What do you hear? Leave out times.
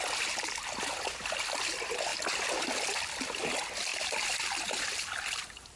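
A husky wading through shallow stream water, its legs sloshing and splashing in a quick irregular series.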